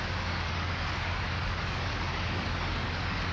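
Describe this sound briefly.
Cessna 140A light aircraft's engine and propeller running steadily in flight: a constant low drone under heavy rushing airflow noise, picked up out at the left wing.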